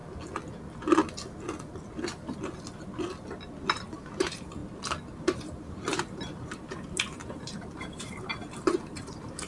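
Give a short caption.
Close-up chewing and crunching of crispy fried pork belly, a steady run of small crackling clicks and wet mouth sounds, with several louder crunches scattered through.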